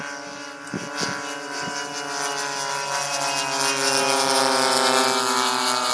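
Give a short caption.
Engine and propeller drone of a giant radio-controlled model airplane flying circuits.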